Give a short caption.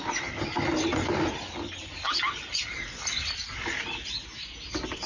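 Caique parrot knocking and shoving plastic jugs about on a wire cage top: irregular knocks and scrapes, a few louder thumps among them, with birds chirping.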